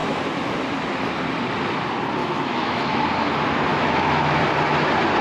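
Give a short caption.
Road traffic on a two-lane street.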